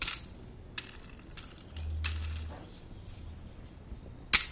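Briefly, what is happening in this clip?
Irregular sharp clicks, about twenty of them at uneven intervals, from a small die-cast toy helicopter with plastic rotor blades being handled and turned in the fingers.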